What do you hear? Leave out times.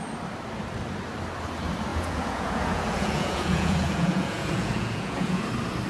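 Road traffic: a vehicle passing.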